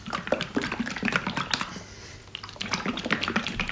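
A plastic jar of mineral paint shaken hard by hand, the paint knocking and sloshing inside in quick strokes. The shaking comes in two bouts with a short break about two seconds in.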